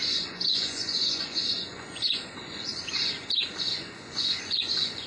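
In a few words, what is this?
songbird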